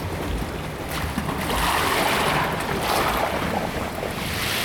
海子口漁港, Hsiao Liouciou Island - Waves and tides
Waves and tides
Zoom H2n MS +XY